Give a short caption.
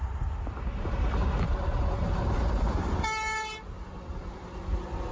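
Semi-truck air horns blown in short blasts.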